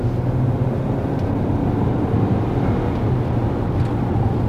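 In-cabin sound of a JAECOO J8 crossover accelerating at highway speed: a steady low engine drone with tyre and road noise as its 2.0-litre petrol engine pulls through the gears of its 7-speed robotic gearbox, which shifts smoothly with no jerks.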